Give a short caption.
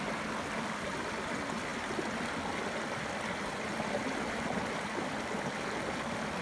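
Shallow stream water flowing steadily over rock.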